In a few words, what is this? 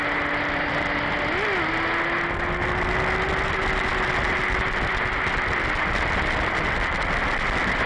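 motorcycle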